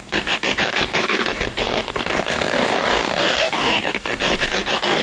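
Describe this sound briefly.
Wet squelching and crackling from a giant gummy candy egg being bitten and pulled at the mouth.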